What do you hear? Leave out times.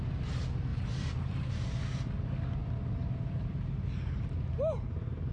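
Wading through deep muddy water.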